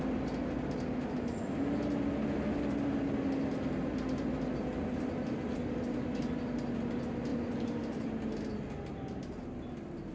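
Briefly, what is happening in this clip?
Volvo B7TL double-decker bus's engine cooling fan whining steadily, a hoover-like drone over the engine and road rumble, heard inside the bus.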